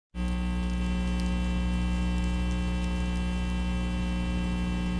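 Steady electrical mains hum, a low buzz with many overtones, cutting in abruptly after about half a second of dead silence, with faint crackle on top.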